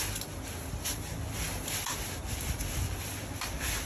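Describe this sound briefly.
Fabric seat of a Babyzen YOYO 2 stroller rustling as it is pulled down over the backrest frame by hand, with a few small clicks from the frame.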